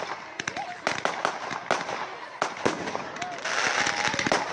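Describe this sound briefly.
Display fireworks going off: many sharp bangs and pops in quick, uneven succession.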